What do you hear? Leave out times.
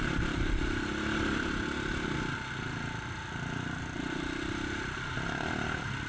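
Dirt bike engine running while riding a rough trail, its revs rising and falling with the throttle.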